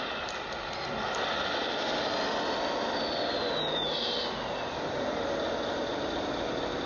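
Electric drive motors and gearboxes of radio-controlled construction models running steadily, with a high whine that falls in pitch from about two and a half to four and a half seconds in and a couple of clicks near the start.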